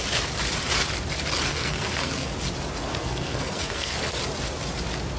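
Leaves and stems of trellised garden plants rustling and crackling as hands work through the foliage, busiest in the first half.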